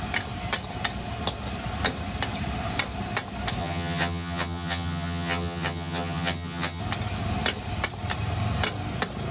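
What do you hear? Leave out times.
Metal wok ladle scraping and clanking against the wok as fried noodles with squid and prawns are stirred and tossed, with sizzling.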